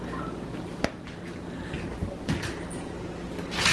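A dog scrabbling and moving on a hardwood floor during fetch. There is one sharp knock about a second in and a few light taps, then a louder scuffle near the end as the dog leaps up.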